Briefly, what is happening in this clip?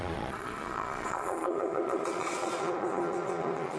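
Diesel multiple-unit trains, a Class 158 and a Class 170, running through a station on curved track: engine and wheel rumble with high, steady wheel squeal from the curve. The sound changes abruptly several times as the shots cut between passing trains.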